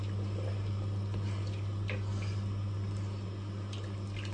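A spoon stirring thick dal makhani in a pressure cooker pot, giving a few faint scrapes and taps, over a steady low hum.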